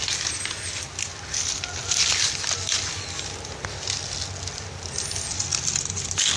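Footsteps crunching over dry banana leaves and twigs, with scattered crackles and a sharp click about three seconds in. A louder rustle of dry leaves comes near the end.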